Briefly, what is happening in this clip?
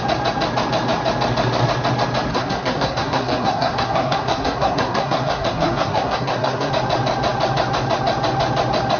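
Brother electric sewing machine running at a steady speed, stitching a seam through layered cotton fabric with a fast, even stitch rhythm.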